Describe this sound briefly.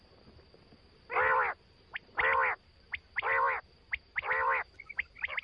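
Quail calling over and over.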